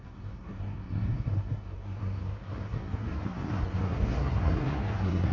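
A low, noisy rumble that grows steadily louder.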